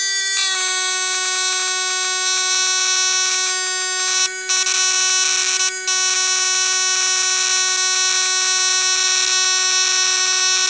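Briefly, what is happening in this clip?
Homemade electro-fishing machine (DIY fish stunner) switching on and running with a steady high-pitched electrical whine and hiss.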